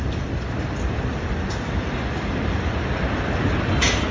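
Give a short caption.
Deep, steady rumbling roar from a massive ammonium nitrate explosion and its rising cloud.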